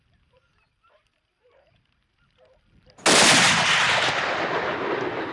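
A single rifle shot about three seconds in. The loud bang rings on for about two and a half seconds, fading a little, then cuts off abruptly.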